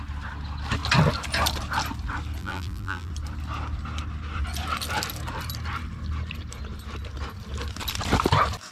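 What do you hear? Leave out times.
Several dogs playing rough at close range, panting and scuffling, with scattered short knocks and scrapes.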